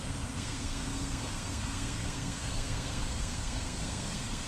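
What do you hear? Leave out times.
Inside a moving city bus: steady low rumble of the bus's engine and running gear with an even hiss of tyres on a wet road.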